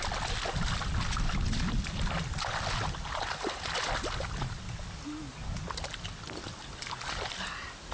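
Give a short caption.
Water splashing and sloshing on and off in shallow water, with scattered knocks and crackles.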